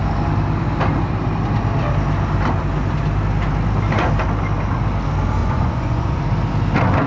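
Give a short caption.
New Holland D180 crawler dozer working, its diesel engine revving up as it pushes soil and its steel tracks clattering.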